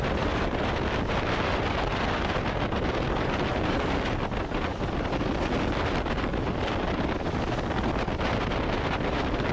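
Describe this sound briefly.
Wind buffeting the microphone over the steady rush and spray of water along the hull of a 60-foot Symbol motor yacht running through choppy seas.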